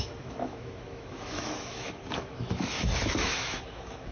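Cardboard boxes being handled and slid: a few sharp clicks at the start, then cardboard scraping and rustling, with a dull thump about three seconds in.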